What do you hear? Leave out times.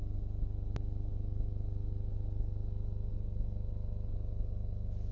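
Engine running at a steady idle, an even low rumble.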